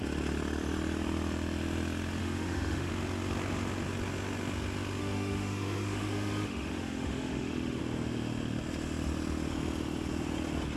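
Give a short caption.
Yamaha Raptor 700 ATV's single-cylinder four-stroke engine running under way, its pitch shifting to a new steady level a few times.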